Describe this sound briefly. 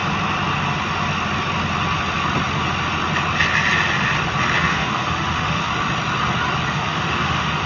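Diesel tractor engines running steadily at idle.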